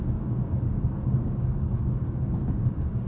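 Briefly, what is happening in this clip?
Road and tyre rumble inside the cabin of a 2022 Mercedes-Benz C300 4MATIC on Pirelli Sottozero winter tyres, driven over rough pavement in comfort mode as a ride test.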